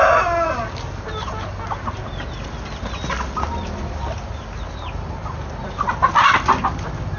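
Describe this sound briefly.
Hens and a rooster clucking as they peck at freshly pulled greens.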